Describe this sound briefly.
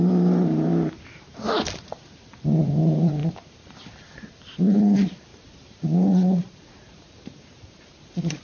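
A Tonkinese kitten growls with a feather toy in its mouth, guarding its catch. There are four low, steady growls.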